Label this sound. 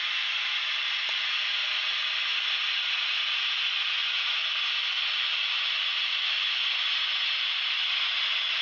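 model locomotive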